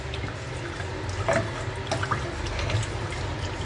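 Wooden spoon stirring a watery chicken-and-rice mixture in an aluminium pressure cooker: soft liquid sloshing with a few light knocks, over a steady low hum.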